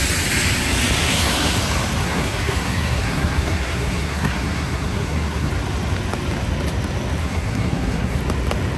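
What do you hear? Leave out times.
Rain pattering on an umbrella in sharp little ticks over a steady low rumble of city street noise.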